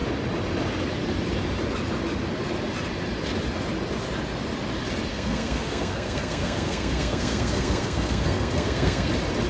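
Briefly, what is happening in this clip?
A GE C40-8W-led diesel freight train passing.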